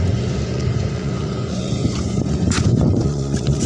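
Engine of a dompeng suction gold-mining machine running with a steady, even hum. About three seconds in, a few short clicks of pebbles knocking together as a hand picks through the stones.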